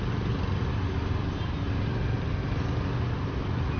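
Steady street-market din dominated by a constant low traffic rumble, with no single event standing out.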